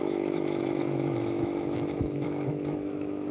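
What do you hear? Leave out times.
Small electric suction pump running with a steady hum, drawing honey from stingless bee honey pots through a hose.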